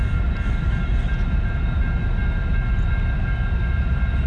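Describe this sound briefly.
Distant EMD SD60M and SD70MAC diesel locomotives approaching: a steady low rumble with a faint steady high whine above it.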